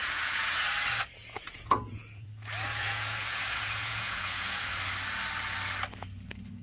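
Cordless drill fitted with a wire wheel brush scrubbing rust and grease off the steering knuckle's bearing bore, cleaning the mounting surface so the new wheel bearing sits flat. It runs in two spells of a few seconds each, the motor winding up at the start of each, with a sharp clank between them.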